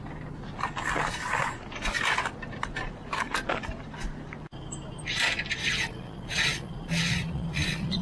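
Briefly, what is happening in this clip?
Electrical fish tape paying out from its plastic reel and being pushed into the sailboat mast's internal conduit: irregular metallic clicking, clinking and scraping.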